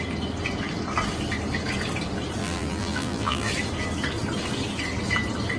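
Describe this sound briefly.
Hot oil sizzling and crackling steadily in a cast-iron kazan around a whole onion frying in it, the step that takes the smell off the oil before making plov.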